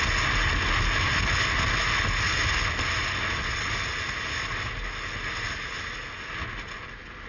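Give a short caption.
Wind rush and running noise from a 2007 Suzuki Burgman 400 maxi-scooter being ridden.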